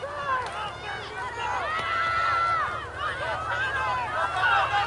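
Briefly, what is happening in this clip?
Crowd and players shouting and calling across a youth football field.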